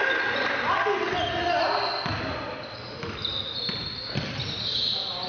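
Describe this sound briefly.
Live basketball game sound in a gym: the ball bouncing on the hardwood floor, short high-pitched sneaker squeaks, and players' voices calling out, all echoing in the large hall.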